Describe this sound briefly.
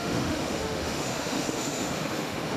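A long train of steel coal hopper wagons rolling past on a curve: a steady rumble of wheels on rail with occasional clacks. High-pitched wheel squeal comes and goes.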